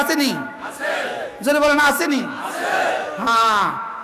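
A man's loud voice chanting in a sermon's sung delivery through a public-address microphone, in several long held phrases that slide up and down in pitch.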